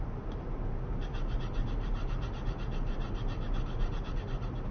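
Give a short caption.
A thin hand tool scraping and rubbing on a small metal workpiece.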